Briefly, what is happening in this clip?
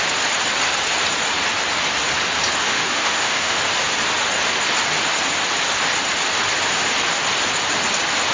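Steady hissing noise throughout, like rain on a surface.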